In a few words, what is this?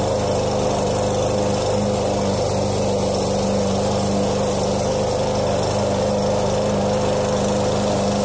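lawn mower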